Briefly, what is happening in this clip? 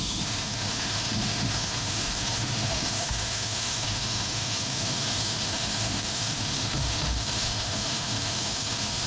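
Oat-flour-coated okra pods sizzling steadily as they shallow-fry in oil in a pan.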